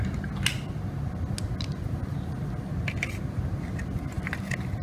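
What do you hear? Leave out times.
Scattered sharp plastic clicks and taps as a Tenda router's plastic case is pried open and its circuit board handled and lifted out, over a steady low hum.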